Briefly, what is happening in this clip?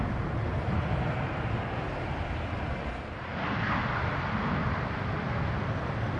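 Su-22M4 Fitter jet's Lyulka AL-21F-3 turbojet running at high power on the takeoff run, a loud, dense rushing noise.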